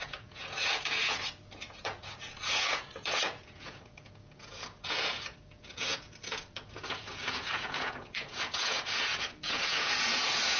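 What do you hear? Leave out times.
Sheet of paper being cut with the edge of a steel credit-card multi tool: a series of short rough rasping strokes.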